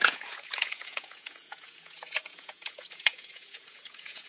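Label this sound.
water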